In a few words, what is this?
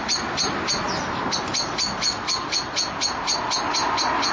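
cat eating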